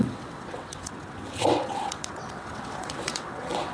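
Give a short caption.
A few light knocks of a knife and hands on a wooden cutting board, with the soft rustle of a bunch of fresh cilantro being handled.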